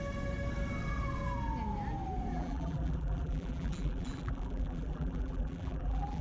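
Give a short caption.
A siren wailing.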